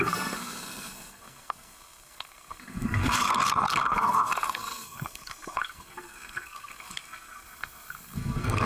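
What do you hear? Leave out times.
Scuba diver breathing through a regulator underwater.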